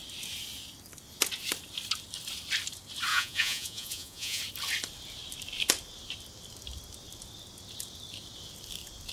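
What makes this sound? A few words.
birds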